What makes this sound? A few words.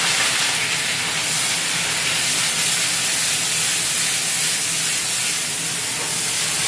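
frying food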